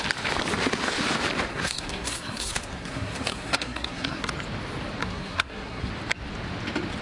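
Clear plastic packaging bag rustling and crinkling while a folding camp cot's black leg frames are handled and pulled out of it. Several sharp clicks and knocks come from the frame parts.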